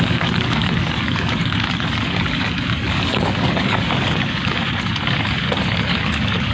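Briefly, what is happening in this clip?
Light rain falling steadily, a soft even hiss dotted with many small drop ticks.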